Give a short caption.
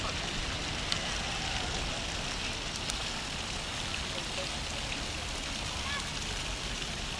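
Steady rushing splash of water from the lion fountains at the obelisk's base, with faint voices of people nearby.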